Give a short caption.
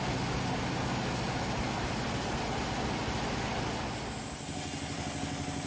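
Sawmill log band saw running and sawing lengthwise through a large teak log with a loud, steady mechanical drone.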